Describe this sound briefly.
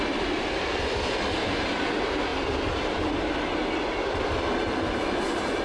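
Passenger coaches of a long train running past close by at speed: steady loud noise of steel wheels on the rails, with a few steady ringing tones over it.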